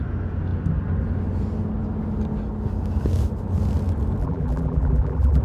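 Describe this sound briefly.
Ford pickup truck heard from inside the cab while cruising on a highway.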